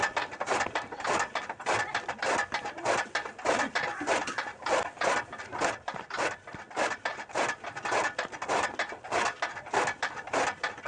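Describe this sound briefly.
Hand-cranked chaff cutter chopping green fodder: its flywheel blades slice through the grass in a fast, steady rhythm of chops, with the clicking of the feed gears.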